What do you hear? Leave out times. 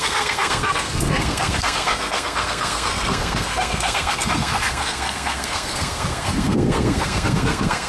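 Welsh terrier puppy panting close by while pawing and digging in loose soil.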